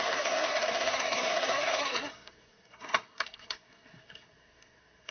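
Pfaff 1222 sewing machine stitching straight through three layers of upholstery fabric: the motor quickly speeds up, runs steadily for about two seconds, then slows and stops. A few light clicks and knocks follow.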